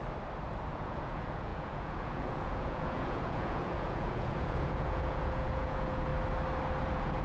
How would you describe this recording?
Recorded beneath Gravelly Hill Interchange in Birmingham, otherwise known as Spaghetti Junction, with a Zoom H4N. We were stood next to Tame Valley Canal with traffic passing approximately 20m above our heads. With thanks to Ian Rawes and Bobbie Gardner.